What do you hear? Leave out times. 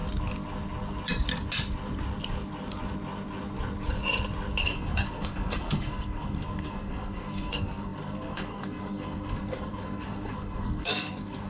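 Metal spoons and forks clinking and scraping against plates, a bowl and a serving dish during a meal: scattered light clinks.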